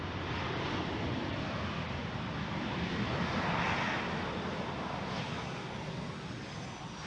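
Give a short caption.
Boeing 737-800's CFM56 jet engines as the airliner lands.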